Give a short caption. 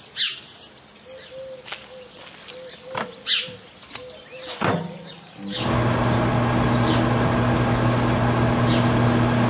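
Birds chirping.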